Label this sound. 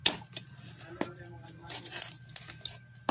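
rooster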